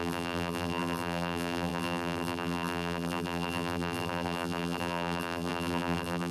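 Metal lathe running at slow speed with the leadscrew feed engaged for cutting a 2-threads-per-inch thread, on a light first threading pass in aluminum bar. Its gear train gives a steady mechanical clatter with even ticks and a thin whine that stops shortly before the end.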